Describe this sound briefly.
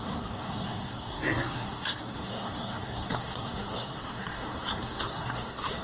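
Outdoor ambience with a steady high hiss.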